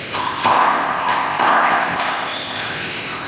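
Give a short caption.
Small rubber handball hitting the hard court, several sharp, irregularly spaced slaps, each echoing in the large hall.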